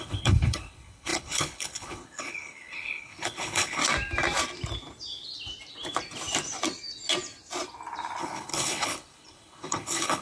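Kitchen knife chopping red chillies in an enamel bowl: irregular sharp clicks as the blade strikes the bowl, the loudest about four and seven seconds in. Birds chirp faintly in the background.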